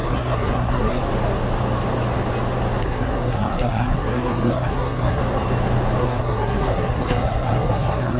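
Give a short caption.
Steady interior drone of a double-decker bus cruising through a road tunnel: engine and tyre noise with a strong, even low hum and no changes in pace.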